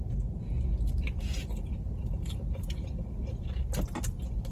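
Close-miked chewing and eating of barbecue rib meat, with small wet clicks and smacks, over a low steady hum. A short vocal sound comes about four seconds in.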